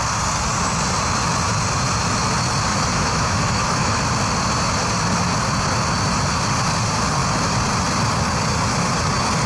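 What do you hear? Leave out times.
Four Lycoming ALF502 turbofans of a BAe 146-200 at takeoff power during the takeoff roll: a steady jet roar with a high fan whine.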